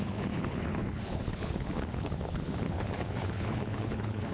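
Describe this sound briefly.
Multirotor drone's electric motors and propellers running with a steady low hum, mixed with wind rushing over the microphone.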